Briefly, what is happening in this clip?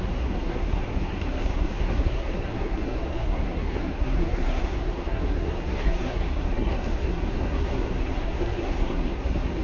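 Interior sound of an ADL Dart SLF single-deck bus under way: its diesel engine running steadily with a low rumble.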